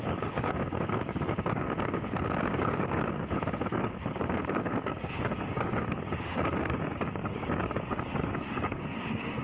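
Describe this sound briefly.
Passenger train running at speed, heard from an open coach door or window: a steady, loud rush of wheel and rail noise with wind buffeting the microphone.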